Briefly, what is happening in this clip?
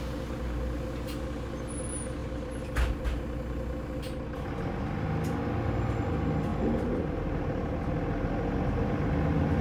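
Mercedes-Benz OM906LA straight-six diesel of a Citaro O530 bus, heard from inside the rear of the saloon.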